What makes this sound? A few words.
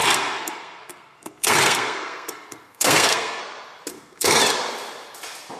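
nail gun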